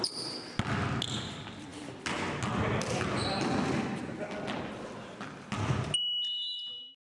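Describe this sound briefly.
Indoor basketball game in a gym hall: players' voices with a basketball bouncing on the hardwood floor, echoing in the hall.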